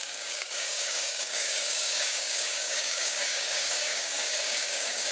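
Onion-tomato masala with freshly added ginger-garlic paste sizzling in hot oil in an open pressure cooker while being stirred with a spatula. A steady, loud hiss that swells over the first second.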